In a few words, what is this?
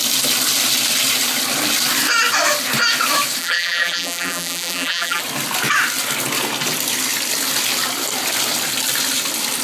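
bath tap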